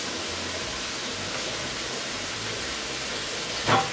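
Liver frying in hot oil in a pan: a steady sizzle, with a brief louder burst near the end.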